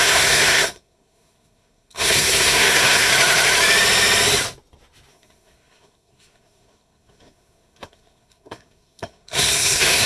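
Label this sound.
hole saw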